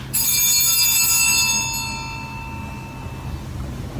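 A small bell struck once about a third of a second in, its high, metallic ring fading away over about two seconds.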